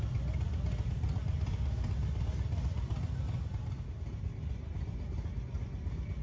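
Motorcycle engines running at low revs, a steady low rumble that eases slightly about two-thirds of the way in.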